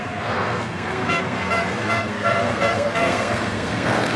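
Several MX2 motocross bikes racing, their engines revving up and down as they go over the jumps. From about one to three seconds in, six short high toots sound, about three a second.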